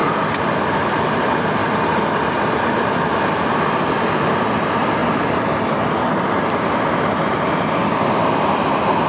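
Steady road and tyre noise of a vehicle driving, heard from inside the cabin.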